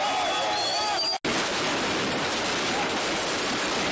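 A crowd of young men shouting. After a sudden cut about a third of the way in, a loud, distorted din of police gunfire into the air mixed with crowd noise, fired to disperse the crowd.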